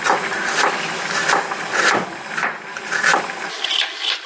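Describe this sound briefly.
Kitchen knife cutting on a wooden cutting board, slicing cucumber and chopping aged kimchi.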